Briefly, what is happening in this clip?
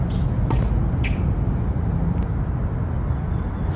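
Tennis balls struck by rackets and bouncing on a hard court: a handful of sharp pops.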